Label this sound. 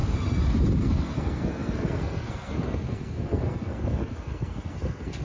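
road traffic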